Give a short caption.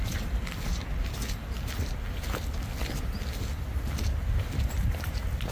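Footsteps of a person walking along a footpath, a run of irregular light steps over a low rumble.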